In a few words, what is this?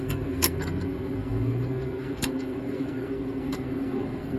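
drill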